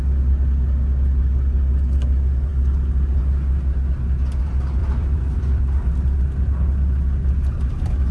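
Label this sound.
vehicle engine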